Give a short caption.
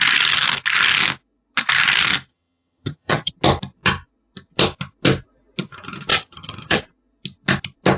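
Small magnetic balls clicking and snapping together in quick, irregular bursts of sharp clicks.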